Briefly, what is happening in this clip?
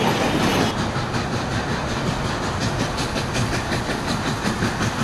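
A train running past at close range, its wheels clicking rapidly over the rails over a steady low rumble. The train is hauled by Southern Pacific #2472, a 1921 Baldwin 4-6-2 Pacific steam locomotive.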